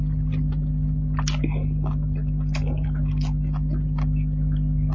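Close-up chewing of a mouthful of buffalo curry and rice: irregular wet mouth clicks and smacks, with a steady low hum underneath.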